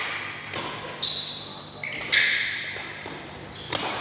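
Badminton doubles rally in an echoing hall: rackets smacking the shuttlecock four times, roughly once a second, with high squeaks from players' shoes on the court between hits.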